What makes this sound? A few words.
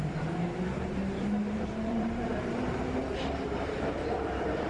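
metro train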